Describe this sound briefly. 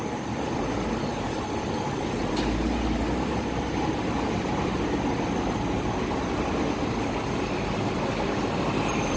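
Continuous heavy mechanical rumble.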